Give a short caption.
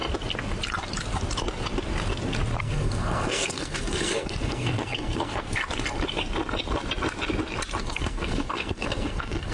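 Close-miked eating sounds: chewing, dense mouth clicks and smacks as shrimp and quail eggs in chili sauce are eaten.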